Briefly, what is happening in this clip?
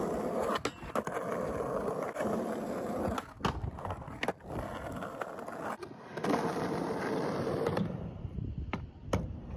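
Skateboard wheels rolling over rough concrete, a steady rushing rumble broken by sharp clacks of the board several times.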